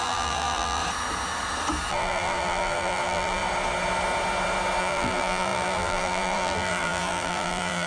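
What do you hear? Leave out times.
A steady low machine hum with a few sharp knocks.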